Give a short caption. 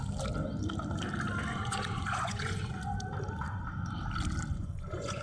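Water sloshing and splashing around a person wading and hauling a gill net by hand in shallow water.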